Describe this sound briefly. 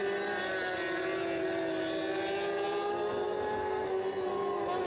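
Several small winged sprint cars racing on a dirt oval, their engines running together at high revs. The pitch rises and falls as the cars go down the straights and lift for the turns.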